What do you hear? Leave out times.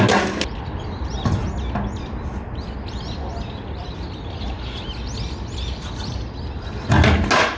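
Skateboard wheels rolling on concrete, with repeated clacks and slaps of the board hitting the ground and a funbox ledge.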